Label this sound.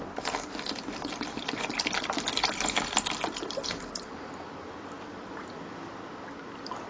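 pouring water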